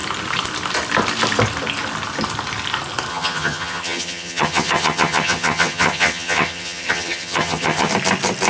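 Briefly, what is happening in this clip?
Food frying in hot oil in a pan, sizzling steadily.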